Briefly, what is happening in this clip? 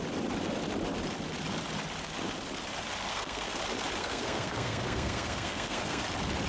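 Volcanic ash and small rocks falling thickly, a continuous rain-like patter.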